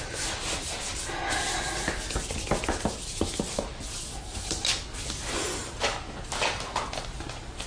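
Hands rubbing and smoothing sugarpaste over a dome-shaped cake: faint soft rubbing with scattered small clicks.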